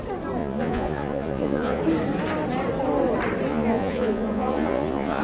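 Several people talking at once: a steady, overlapping chatter of voices.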